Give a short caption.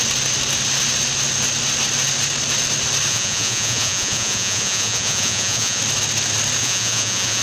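Motorcycle engine running at a steady cruise under heavy wind rush on the microphone, with a constant high whine.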